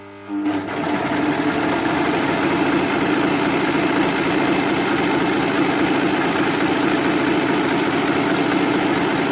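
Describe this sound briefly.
Overlocker stitching along the edge of fabric strips.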